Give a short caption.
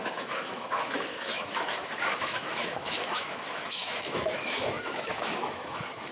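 Several bullmastiffs panting and whimpering as they crowd around for treats, with frequent short sharp sounds mixed in.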